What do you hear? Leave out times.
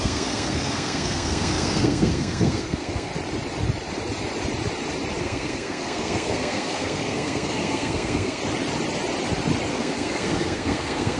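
Floodwater rushing and churning in a torrent, a loud steady noise of turbulent water.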